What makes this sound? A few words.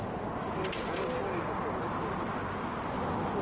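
aluminium foil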